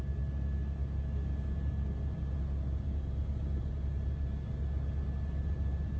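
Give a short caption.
Helicopter in flight heard from inside the cabin: the turbine engine and rotor make a loud, steady low drone with a thin steady whine above it.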